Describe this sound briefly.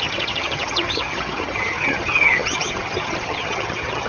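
Mountain river rushing over rocks in a steady hiss.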